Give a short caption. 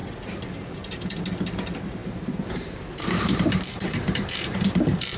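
Stainless-steel windvane parts clinking and a ratcheting wrench clicking as the upper section is bolted onto the gearbox.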